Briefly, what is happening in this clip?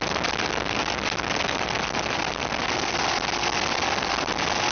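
Motorcycle riding at a steady cruise: loud wind and road noise on the camera's microphone, distorted because the recording level was set a bit too high, with the engine's steady note faintly underneath.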